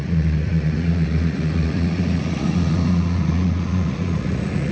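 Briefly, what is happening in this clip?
Class 222 Meridian diesel multiple unit departing at full throttle: its underfloor Cummins QSK19 diesel engines run and rev up, the first car's engine slightly rattly.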